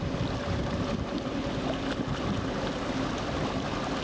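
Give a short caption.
Sea-Doo jet ski's engine running steadily while towing a small boat, a low hum over the rush of water and wind on the microphone.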